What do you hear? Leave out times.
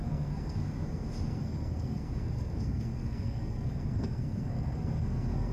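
Car driving slowly, heard from inside the cabin: a steady low rumble of engine and road noise.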